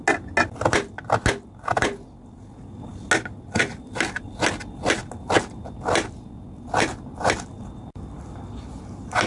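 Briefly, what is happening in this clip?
Kitchen knife cutting banana stem on a plate: sharp clicks of the blade striking the plate through the stem. A few quick clusters of cuts come first.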